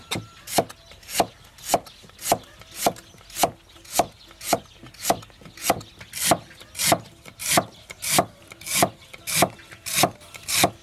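Chinese cleaver slicing potato and lotus root into thin rounds on a thick wooden chopping block, each stroke a sharp knock of the blade on the wood, about two strokes a second at an even pace.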